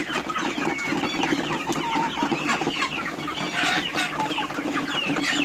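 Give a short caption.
A flock of 53-day-old young chickens clucking and cheeping all at once, many short overlapping calls running without a break.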